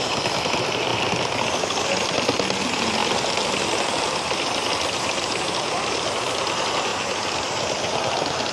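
Live steam model locomotive running past close by: a steady hiss of steam with an even, rapid clatter from the engine and wheels on the track.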